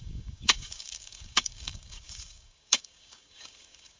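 Three sharp chopping strikes of a digging tool into the ground, each about a second apart, over a low rumble that dies away about halfway through.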